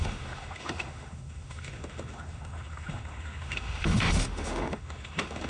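Wind rumbling on the microphone over knocks and water noise aboard a fishing kayak, with a louder rush of noise about four seconds in.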